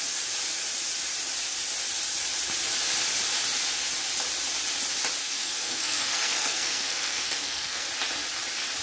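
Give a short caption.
Chopped vegetables sizzling steadily as they fry in hot oil in a steel wok, with a few light taps of stirring.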